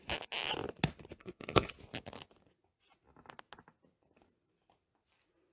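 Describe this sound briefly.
Handling noise from the phone that is filming.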